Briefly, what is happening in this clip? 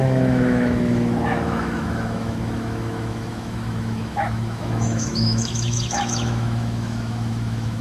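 Propeller airplane flying past.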